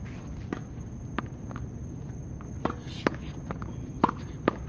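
Tennis ball hit with a racket against a practice wall: a string of sharp knocks from racket strikes, wall hits and bounces on the hard court, the loudest a little past three seconds and just past four seconds in, with footsteps moving about the court.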